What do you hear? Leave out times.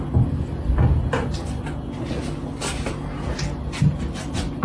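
Knocks and clatter of a metal cooking pot being handled on a gas stove and set against a stainless sink.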